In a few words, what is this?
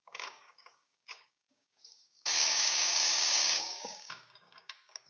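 cordless ratchet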